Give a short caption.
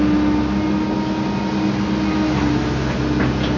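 Hydraulic excavator's diesel engine running steadily under load, heard from inside the cab while the joysticks work the arm and bucket.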